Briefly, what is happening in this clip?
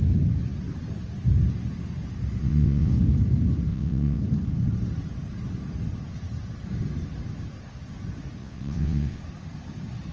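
Thunder from a cloud-to-ground lightning strike.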